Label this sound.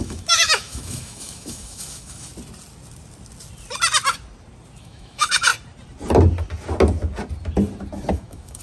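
goat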